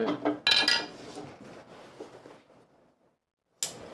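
Sharp clinks of a metal shoe hammer set down on a granite slab: two close together about a second in, and one more near the end, with faint rustling of leather in between.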